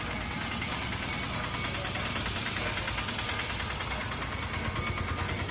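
Auto-rickshaw's small engine running close by, a steady, fast, even chugging.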